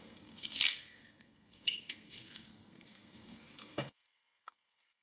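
Painter's masking tape being pulled off the roll in rasping strips and wound around a pack of six 18650 lithium-ion cells, with light clicks and rustles from handling the cells. The sound cuts off suddenly about four seconds in.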